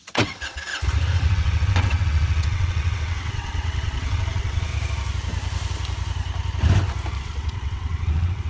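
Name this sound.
utv engine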